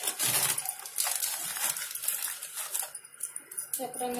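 Hot oil sizzling and crackling in a frying pan, seeds and spices spattering with many sharp pops. A short pitched call starts near the end.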